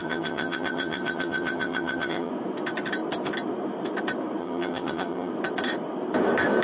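Hammer striking a hot steel nata blank on an anvil while forging in the single bevel: a fast, regular run of blows with a ringing note. About two seconds in the blows become sparser and lighter, losing the ring, and near the end fast ringing blows start again, louder, over a steady rushing noise.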